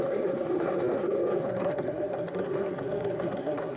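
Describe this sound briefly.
A drill press running steadily with a wheel in its chuck, humming.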